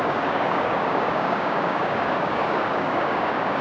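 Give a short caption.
Hot-spring-fed stream rushing over rocks.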